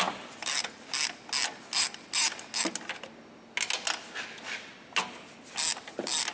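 Ratchet wrench with a long spark-plug socket clicking in short irregular runs as the spark plugs are unscrewed, with a brief pause about halfway.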